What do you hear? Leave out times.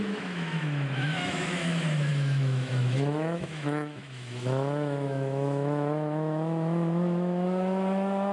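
Rally car engine at full throttle, heard from the roadside as the car pulls away along the stage. The revs climb and drop back with each quick gear change.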